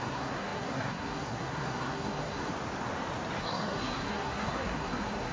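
Steady outdoor background noise of wind and distant rumble, with a few faint, short bird calls about one and a half and three and a half seconds in.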